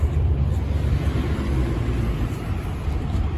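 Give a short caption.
A low, steady rumble, with a few faint soft ticks over it.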